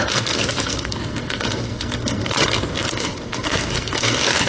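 Clear plastic parts bag crinkling and rustling as it is handled, with a few sharp clicks and taps.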